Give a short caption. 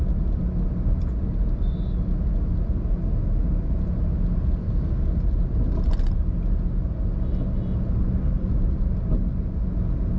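Steady low rumble of a car driving on the road, engine and tyre noise. A few short faint high tones come through now and then.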